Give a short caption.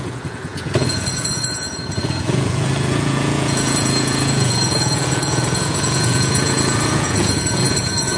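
A motor vehicle's engine running close by.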